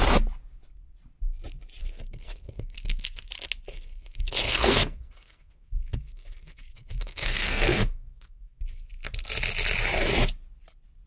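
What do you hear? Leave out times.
Velcro hook-and-loop circles being peeled one at a time off a Velcro-covered board.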